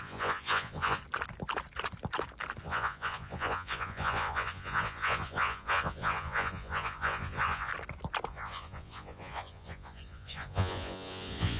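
A Maltipoo lapping water from a plastic bowl: quick wet laps, about four a second, that stop about ten and a half seconds in.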